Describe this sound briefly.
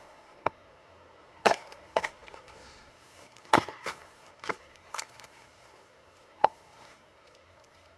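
Gränsfors hatchet splitting firewood into kindling on a chopping stump.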